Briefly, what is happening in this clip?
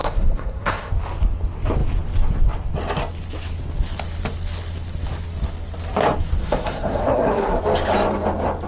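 Dried statice bunches rustling and crackling as they are handled and pushed into place on a wire wreath, with scattered sharp clicks.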